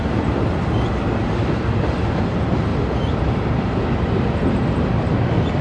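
Freight train of covered hopper cars rolling along the track with a steady rumble as its EMD SD40-2 locomotives pull away.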